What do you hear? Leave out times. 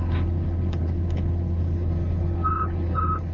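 Avant 528 compact loader's diesel engine running steadily as it carries a pallet of beehives.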